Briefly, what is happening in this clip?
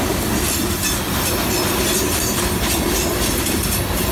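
Heavy freight train of loaded coal hopper cars rolling past at a crossing, the steel wheels clicking over the rail joints with some wheel squeal.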